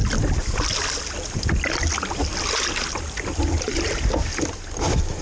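Double-bladed kayak paddle dipping and pulling through the water in irregular splashing strokes, with wind rumbling on the microphone, heaviest at the start.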